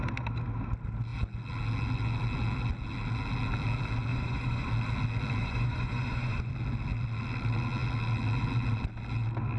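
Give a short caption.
Steady rush of wind and road rumble picked up by an action camera mounted on a moving road bicycle, loud and low throughout.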